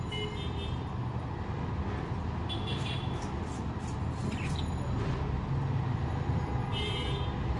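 Budgerigars chirping in short, high calls every second or two over a steady low rumble.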